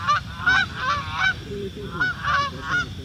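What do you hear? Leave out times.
Canada goose honks and clucks.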